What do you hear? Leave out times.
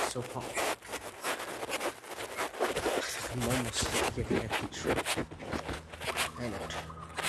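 Rustling and knocking of a phone taped to a shirt as the wearer moves about, with footsteps.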